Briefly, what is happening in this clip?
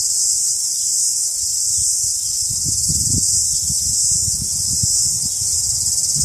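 A steady, high-pitched chorus of crickets, many insects overlapping into one continuous shrill hiss. Under it, wind rumbles on the microphone in irregular gusts.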